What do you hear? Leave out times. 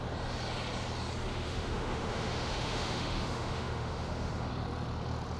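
Steady low engine drone from aircraft or airport ground machinery around a parked airliner.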